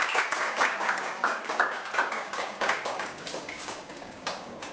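Hand clapping, a dense irregular patter of claps, mixed with laughter, fading away toward the end.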